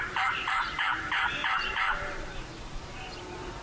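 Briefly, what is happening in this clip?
Turkey calling: a high opening note.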